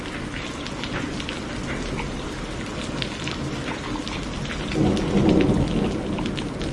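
Steady rain falling, with the patter of individual drops. A low rumble of distant thunder swells about four and a half seconds in.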